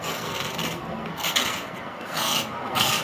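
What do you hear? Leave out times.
White slate pencils being scraped by hand, a dry, gritty rasping in short, irregular strokes that come in several clusters.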